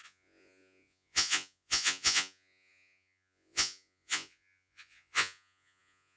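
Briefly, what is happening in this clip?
Pioneer CT-F900 cassette deck's transport buttons and mechanism clacking as the deck is switched between modes. There are about a dozen sharp clicks, several in quick pairs, with a faint whir of the reel spindles and idler between them. The deck is running properly on its original idler tire, now pushed up by a stronger spring.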